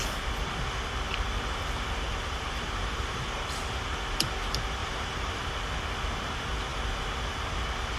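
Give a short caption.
Low, steady hiss with a few faint, scattered clicks.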